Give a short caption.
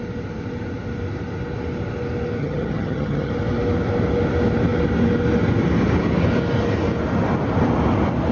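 Electric train approaching and running past a station platform.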